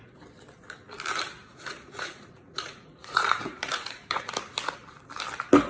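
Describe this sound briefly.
Plastic vitamin bottle being handled and opened: a run of sharp clicks and crinkly crackles as the cap is twisted off and a tablet is shaken out.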